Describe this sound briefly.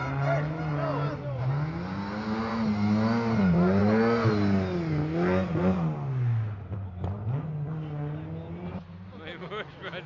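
Rally car engines, a Lada saloon among them, revving hard up and down through gear changes as the cars drive past, with abrupt breaks between passes.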